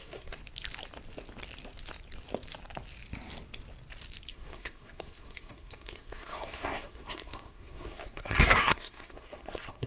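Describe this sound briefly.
Close-miked eating: crunching and chewing of crisp food, with irregular crackles and mouth sounds throughout.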